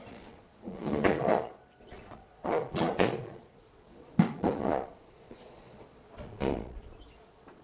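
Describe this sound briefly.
Wooden beehive equipment being handled.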